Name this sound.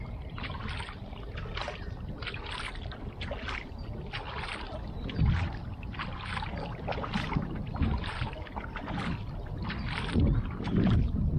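kayak paddle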